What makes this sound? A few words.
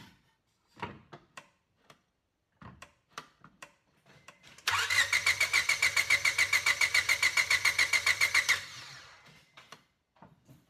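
engine cranking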